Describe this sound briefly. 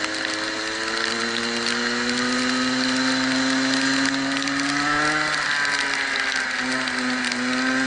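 Racing kart engine running at speed.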